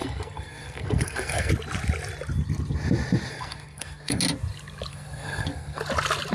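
Water splashing at the surface as a hooked channel catfish thrashes and is brought alongside a boat, with a few sharp knocks and a louder burst about halfway through, over a steady low hum.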